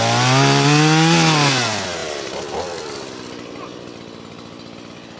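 Small two-stroke chainsaw (Stihl MS 170) revving under throttle, its pitch rising and then falling back, then dropping to a much quieter, steady idle about one and a half seconds in.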